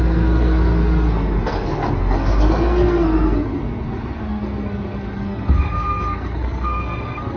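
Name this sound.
garbage truck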